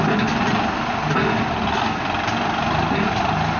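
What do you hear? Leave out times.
Kubota M9540 tractor's four-cylinder diesel engine running steadily while working the field, its pitch shifting up and down a few times, with scattered short knocks and clatter over it.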